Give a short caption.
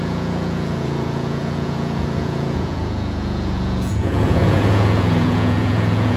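John Deere GX345 garden tractor's 20 hp liquid-cooled Kawasaki FD611V twin-cylinder engine running steadily as the tractor moves.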